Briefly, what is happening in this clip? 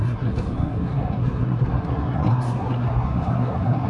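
Steady running rumble of an Iryo Frecciarossa 1000 high-speed train heard from inside the carriage, with a strong low hum.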